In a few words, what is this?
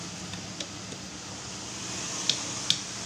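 wood chopping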